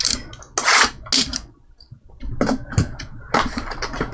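A shrink-wrapped cardboard card box being picked up and handled: the cellophane wrap crinkling and the box tapping against the hands and table in short, sharp bursts, with a brief pause about two seconds in.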